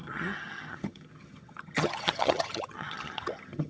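Water sloshing and knocking against a plastic fishing kayak. A quick run of sharp knocks and short squeaks starts about halfway through.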